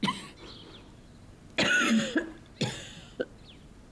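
A woman coughing into a handkerchief, a fit of about five coughs with the loudest pair about two seconds in.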